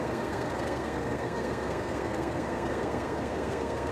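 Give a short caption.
Class 37 diesel locomotive's English Electric V12 engine running steadily, with a constant high whine over the engine noise.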